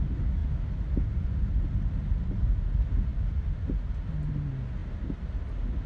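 Steady low rumble of a car driving through heavy rain, heard from inside the cabin, with rain on the windscreen.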